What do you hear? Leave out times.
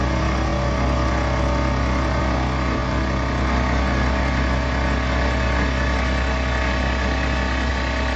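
Milling machine running a 2.5-inch carbide-tipped face mill at about 500 RPM, taking a shallow facing cut across the cast brass sole of a small plane body: a steady motor hum with the cutter's continuous scraping hiss.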